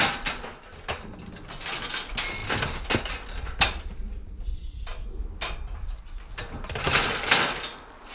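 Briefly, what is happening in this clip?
Priefert steel squeeze chute clanking as its gates and head catch are worked: many sharp metal knocks.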